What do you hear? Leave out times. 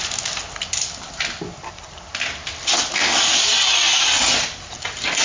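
Wet window tint film being handled and pressed onto a car door's glass by hand: scattered clicks, rustles and scrapes.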